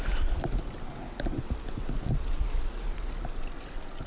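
Wind buffeting the microphone, a loud low rumble over a steady rush of spillway water, with a few faint knocks.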